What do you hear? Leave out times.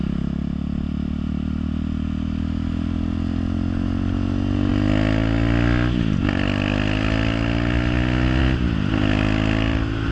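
An engine accelerating through the gears.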